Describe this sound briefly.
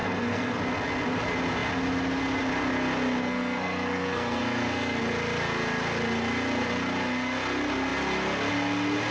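A 438 cubic inch small-block Ford V8 on an engine dyno makes a wide-open-throttle pull on just motor, without nitrous.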